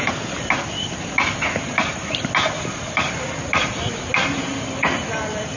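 Steady, sharp ticking, about three clicks every two seconds.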